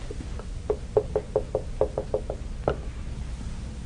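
A dry-erase marker knocking against a whiteboard in quick strokes while writing: about a dozen short taps over two seconds, fastest in the middle, with a last, louder tap near the end of the run.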